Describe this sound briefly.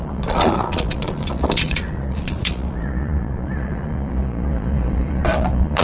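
Scattered knocks, clicks and short bursts of clatter, like objects being handled and set down, over a steady low hum.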